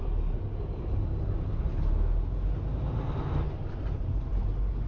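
Semi truck's diesel engine running with a steady low rumble as the truck moves slowly across a lot.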